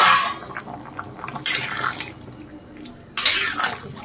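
Metal spatula stirring a pan of simmering chickpea and paneer curry: several wet scraping strokes through the thin, bubbling gravy.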